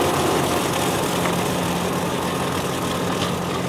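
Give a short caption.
Farm tractor engine running under load while pulling a two-axle slurry tanker with a disc injector through the soil.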